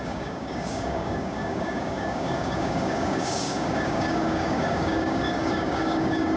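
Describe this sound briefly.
A long freight train of empty steel box wagons rolling past close by behind a Class 66 diesel locomotive: a steady, loud rumble and clatter of wheels on the rails.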